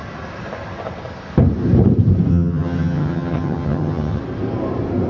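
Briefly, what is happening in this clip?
Thunder from a supercell: low rolling rumble.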